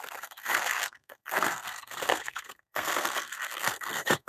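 Plastic packaging crinkling and crackling in irregular handfuls as a small item is unwrapped, with brief pauses between bursts.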